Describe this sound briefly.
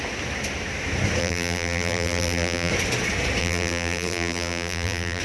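Jeepney's engine and road noise as heard from inside the passenger cabin while riding: a steady low rumble with a hiss of wind and tyres, rising and falling a little with speed.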